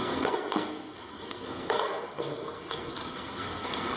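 A dog nosing and mouthing a plastic frisbee on a concrete floor: a handful of scattered sharp clacks and taps.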